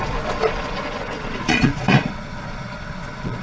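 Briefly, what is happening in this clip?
Stainless steel pot lid clanking down onto a stockpot.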